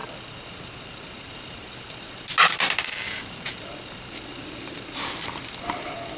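Small round plastic LEGO shield tiles clattering onto a LEGO baseplate: a quick rattle of light clicks lasting about a second, followed by a single click.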